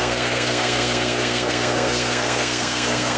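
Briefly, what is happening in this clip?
Gas pressure washer running steadily, with the hiss of its spray as the wand washes down a dirt bike.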